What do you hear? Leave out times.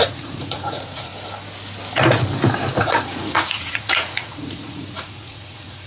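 Dried flower stems and the small wooden birdhouse being handled: a few light clicks and taps.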